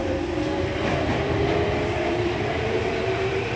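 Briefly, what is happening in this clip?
Tokyu 1000 series train's GTO-VVVF inverter and traction motors whining under acceleration, several tones climbing in pitch in steps over a steady rumble.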